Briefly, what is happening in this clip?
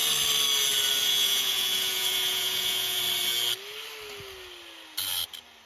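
Electric angle grinder with a cutting disc trimming off the protruding end of a steel bolt through a shovel's socket, its motor whine steady under the grinding.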